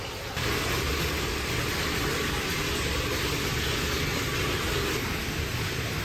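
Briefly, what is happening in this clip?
Hot-spring water pouring into onsen baths, a steady running and splashing rush.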